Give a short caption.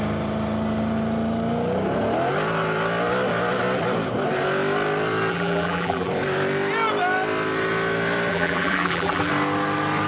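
Koenigsegg Agera R's twin-turbo V8 heard from inside the cabin: a steady drone at cruise.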